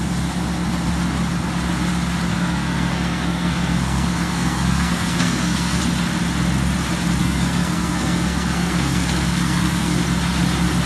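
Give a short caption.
Tamco S7000 combine harvester's Isuzu 6HK1 six-cylinder diesel engine running steadily under load while harvesting corn, growing slowly louder as the machine comes nearer.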